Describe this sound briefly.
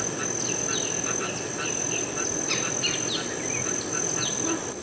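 A steady, high-pitched insect drone.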